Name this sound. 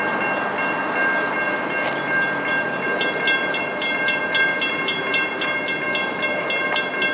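train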